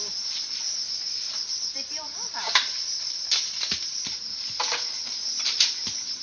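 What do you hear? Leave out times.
Steady high-pitched chorus of insects, crickets or cicadas, with scattered sharp clicks and knocks throughout.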